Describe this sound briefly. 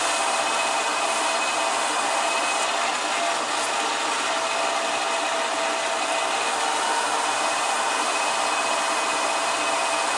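Metal lathe running steadily with a faint motor whine while a metal ferrule spinning in the chuck is polished by hand with a strip held against it, giving a rough rubbing hiss.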